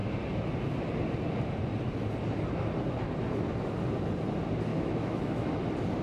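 Steady mechanical rumble with a faint low hum underneath, unchanging throughout.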